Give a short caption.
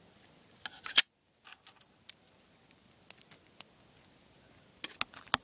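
Small plastic LEGO pieces clicking and clattering as they are picked up, set down and pressed together on a tabletop, in irregular short taps.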